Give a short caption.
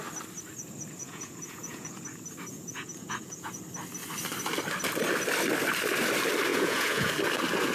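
Insects chirping in a steady, fast, even pulse.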